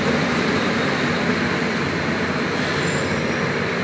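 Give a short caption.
Steady noise of slow, congested city-street traffic: car engines running and tyres rolling.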